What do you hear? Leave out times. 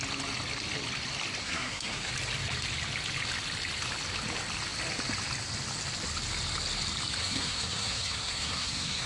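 Water trickling steadily into a garden fish pond.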